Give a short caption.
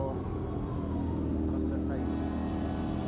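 Heavy city road traffic: trucks, buses and cars passing, with a low engine hum and tyre noise.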